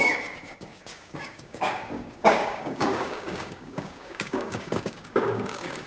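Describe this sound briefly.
Irregular footsteps, knocks and scrapes as a man walks off and pulls out a wooden café chair to sit down in it.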